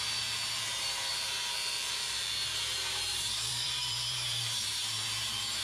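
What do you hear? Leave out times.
Milwaukee 4.5-inch angle grinder with a cutoff wheel cutting through the steel shell of an LG refrigerator compressor just above its weld, a continuous grinding noise.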